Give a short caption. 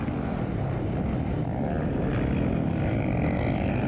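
Motocross bike engines racing at high revs, the pitch repeatedly sweeping up and down as the throttle is worked and gears change.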